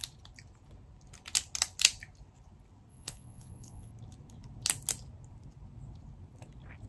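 Cooked king crab leg shell being cracked and snapped apart by hand: several sharp cracks, two close together near the two-second mark, one around three seconds in and a pair about five seconds in, with faint handling between.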